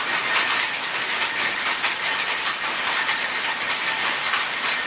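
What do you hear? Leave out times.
Shuttle loom converted to a rapier loom, running and weaving plain cloth, with other power looms running around it: a loud, steady, rapid clatter.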